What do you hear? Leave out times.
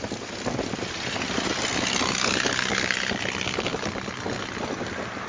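Ford Model T's four-cylinder engine running steadily at road speed in an open car, under heavy wind noise on the microphone.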